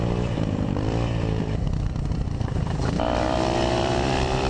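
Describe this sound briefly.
Honda CRF 230F's single-cylinder four-stroke engine running under load, its revs rising and falling again and again through the throttle and gear changes of trail riding, picked up close from the rider's helmet.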